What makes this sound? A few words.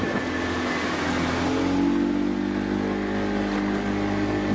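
boat engine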